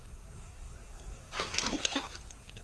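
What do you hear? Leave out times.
Small hooked fish thrashing at the surface beside a kayak as it is reeled in.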